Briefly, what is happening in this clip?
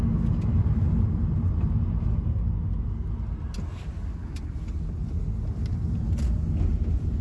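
Steady low road and engine rumble inside a moving car's cabin, heard during a taxi ride.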